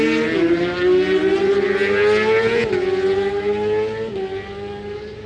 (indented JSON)
{
  "title": "Unit 3 Within Snetterton Circuit, W Harling Rd, Norwich, United Kingdom - british superbikes 2005 ... supersports qualifying ...",
  "date": "2005-07-09 15:10:00",
  "description": "british superbikes ... supersports 600s qualifying ... one point stereo mic to minidisk ... time appproximate ...",
  "latitude": "52.46",
  "longitude": "0.95",
  "altitude": "41",
  "timezone": "Europe/London"
}